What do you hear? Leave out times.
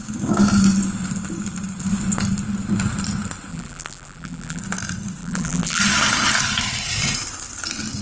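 Batter-coated whole pumpkin flowers sizzling as they fry in shallow oil in a pan.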